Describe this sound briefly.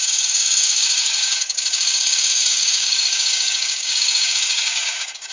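Pedal-powered, belt-driven cutting disc grinding into metal: a loud, steady, high-pitched screech as the workpiece is pressed against the spinning disc, throwing sparks.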